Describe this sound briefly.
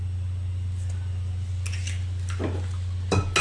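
Eggs being separated by hand over bowls: a steady low hum throughout.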